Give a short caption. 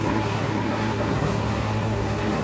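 Massey Ferguson 148 tractor's three-cylinder diesel engine running steadily at low speed while the tractor drives along a dirt track, heard from the driver's seat.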